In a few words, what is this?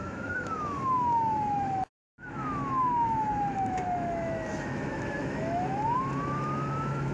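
ambulance siren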